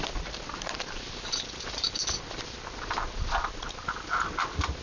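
A dog moving about close by: scattered soft clicks and patters.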